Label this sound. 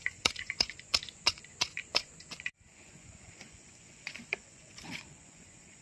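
mortar and pestle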